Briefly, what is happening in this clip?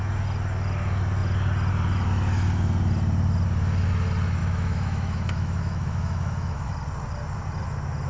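Outdoor ambience.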